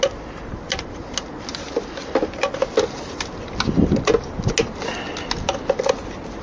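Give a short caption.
Irregular sharp clicks and taps of plastic wiring connectors and the engine control unit's housing being handled as the unit's plugs are unlatched and refitted in the engine bay.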